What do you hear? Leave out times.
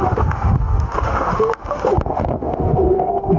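Underwater camera audio.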